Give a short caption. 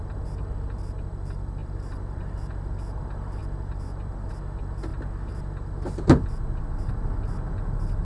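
Steady low hum of a car's idling engine heard from inside the stationary car, with motorway traffic passing.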